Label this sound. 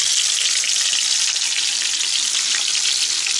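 frying pan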